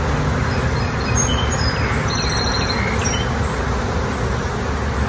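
Honeybees buzzing in a steady drone around an opened hive, their frames out and covered in bees. A few faint high chirps come about two to three seconds in.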